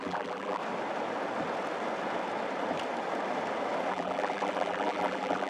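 Heavy downpour of rain, a steady hiss with a few faint ticks of drops striking something close by.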